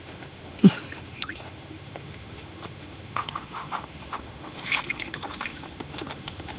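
Hands moving in shallow river water as freshwater clams are lifted out: small splashes and trickling, with scattered light ticks and one sharp tap about half a second in.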